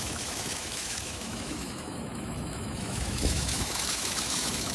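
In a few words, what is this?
fountain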